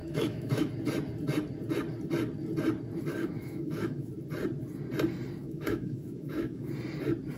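Steel torsion spring of a Standard Gripper hand gripper creaking as a run of short dry clicks, about three a second, while the handles are slowly squeezed under a rising load of about 30 to 60 kg. The creak comes from the grippers being unlubricated.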